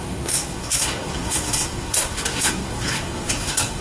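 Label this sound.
camera gimbal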